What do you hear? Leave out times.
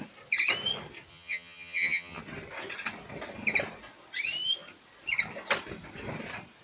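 Small songbirds in an aviary calling: short chirps and rising whistled notes at irregular intervals.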